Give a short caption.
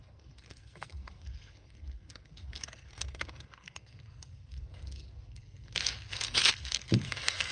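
Light crunching and rustling of dry leaves and grit as long-tailed macaques move about on concrete, in scattered small clicks.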